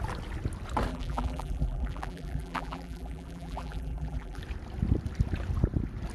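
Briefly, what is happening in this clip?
Wind rumbling on the microphone.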